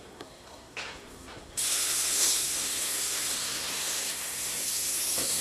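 A few light clicks and knocks, then a loud steady hiss that starts abruptly about one and a half seconds in.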